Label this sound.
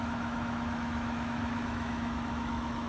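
vehicle engine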